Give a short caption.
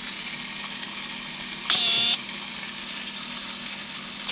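Rabbit pieces sizzling as they brown in hot oil in an enameled cast-iron Dutch oven.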